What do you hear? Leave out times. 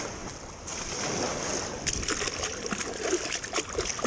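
Sea water splashing and waves lapping around a fishing kayak, with wind on the microphone.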